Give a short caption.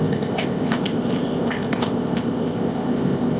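Small splashes and drips of water from a kitten pawing in a shallow plastic tub.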